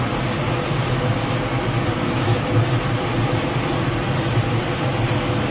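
A steady low mechanical hum under an even background hiss, like a running fan or motor.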